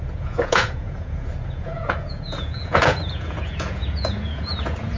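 Plastic air-filter cover knocking and clicking twice as it is pressed onto the air box and the wing nut is worked on, with a small bird giving a few short, high, falling chirps in the background over a low steady hum.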